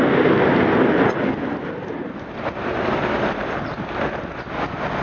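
Jet roar of a departing McDonnell Douglas MD-80-series airliner climbing out on its Pratt & Whitney JT8D turbofans, which breaks off abruptly about a second in. A quieter, steady rushing noise follows, with wind buffeting the microphone.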